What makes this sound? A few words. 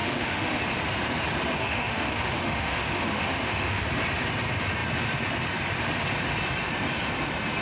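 passenger train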